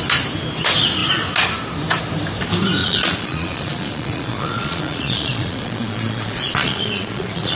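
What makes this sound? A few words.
birds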